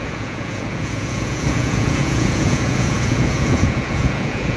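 Motorcycle engine running while riding, with wind rushing over the microphone; it gets louder about two seconds in.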